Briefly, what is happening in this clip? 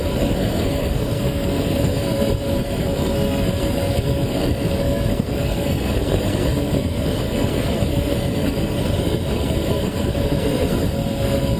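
Onboard sound of an HK Bixler RC plane's electric motor and pusher propeller, a steady whine over rushing wind noise.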